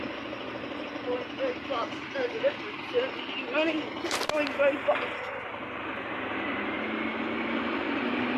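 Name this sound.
garbage truck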